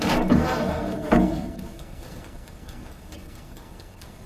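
Fermented fireweed leaves rustling and scraping as a hand stirs them in a pan inside a countertop electric oven, with a few knocks in the first second and a half. After that only a faint, rapid ticking remains, typical of the oven's wind-up mechanical timer running.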